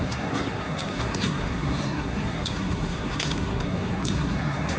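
Eating sounds: chewing and small sharp clicks as fingers pick apart a grilled Indian mackerel, a handful of crisp ticks over a steady low hum.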